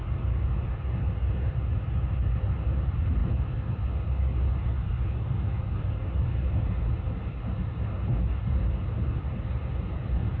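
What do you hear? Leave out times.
Indian Railways express train running at speed: a steady, heavy low rumble of coach wheels on the rails, with a few brief louder knocks from the track.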